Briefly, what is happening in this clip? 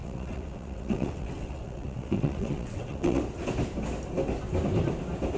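Passenger train running along the line, heard from inside the carriage: a steady low rumble with irregular clacks of the wheels on the track.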